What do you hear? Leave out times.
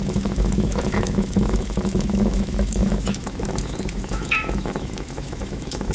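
Wood fire crackling in the firebox of a brick Russian stove.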